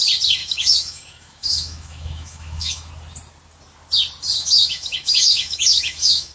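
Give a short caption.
Songbirds chirping: short, high calls and quick rapid-fire runs that overlap and keep up with only brief pauses, faint in level.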